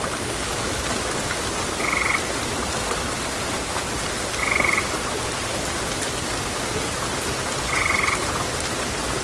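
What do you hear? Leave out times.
Heavy rain falling steadily.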